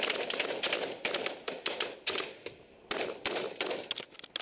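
Rifle fire from a ship's deck: many rapid shots in several quick bursts, with short pauses between them.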